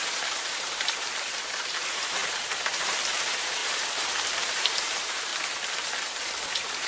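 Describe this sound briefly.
Heavy rain pouring down: a steady hiss of falling drops, with the odd sharper drip now and then.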